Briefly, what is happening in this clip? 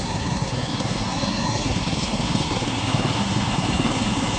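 Two-wheel power tiller's single-cylinder diesel engine running steadily as it pulls a rotavator through mud.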